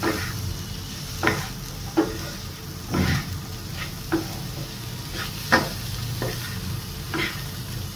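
Wooden spatula stirring and scraping a corn and paneer filling around a non-stick frying pan, a scrape roughly every second, over a steady low sizzle of the food frying.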